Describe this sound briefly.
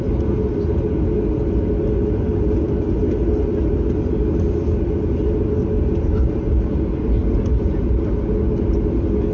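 Cabin noise inside a Boeing 737 MAX 9 taxiing after landing: a steady low rumble from its idling CFM LEAP-1B engines and the rolling wheels.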